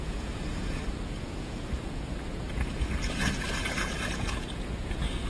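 A hooked speckled trout splashing and thrashing at the water's surface about three seconds in, over faint, steady low water noise.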